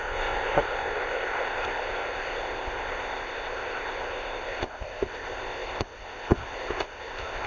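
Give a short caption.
Steady rush of running water, like a nearby forest stream. A few small clicks and knocks from the camera being handled break in.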